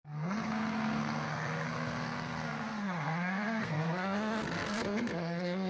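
Ford Fiesta R5 rally car's turbocharged four-cylinder engine held at high revs as the car is driven flat out on a gravel stage. The note dips briefly about three seconds in, then swings up and down through gear changes, with a few sharp cracks around five seconds.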